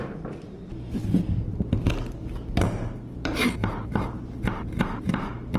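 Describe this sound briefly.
Kitchen knife knocking and clicking on a wooden cutting board as a garlic clove is peeled and chopped.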